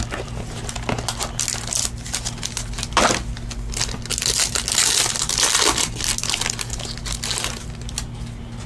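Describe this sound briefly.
Plastic shrink-wrap being torn and crinkled off a boxed set of trading cards, with scattered rustles and clicks as the box is handled and opened.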